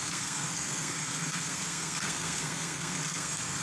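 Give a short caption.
Chopped onion and garlic sizzling in oil in a stainless steel frying pan as they are sautéed toward brown, stirred now and then with a silicone spatula. A steady low hum runs underneath.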